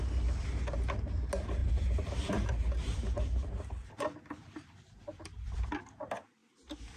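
Scattered light clicks and taps with some rubbing from handling, over a low rumble that stops about three and a half seconds in.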